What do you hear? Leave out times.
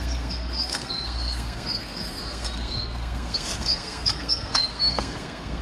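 A small bird chirping a rapid run of short, high notes that shift a little in pitch, over a low steady rumble. A few sharp steps and scrapes on stone and dry brush come through as someone clambers down a rocky, grassy slope.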